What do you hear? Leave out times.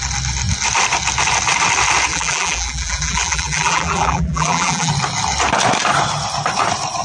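Plastic toys being handled on concrete.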